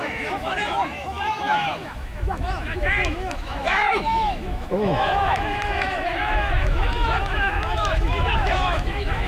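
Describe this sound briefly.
Spectators and players shouting and cheering, many voices overlapping, after a try in a rugby league match.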